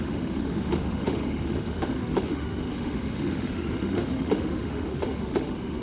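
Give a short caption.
Long train of passenger coaches passing close, the wheels clacking steadily over rail joints.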